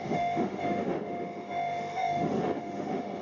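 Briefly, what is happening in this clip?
Japanese level-crossing warning bell ringing in steady repeated strokes while a Kintetsu electric train crosses.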